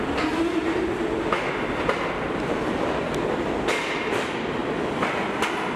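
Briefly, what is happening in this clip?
R46 subway train pulling out of the station.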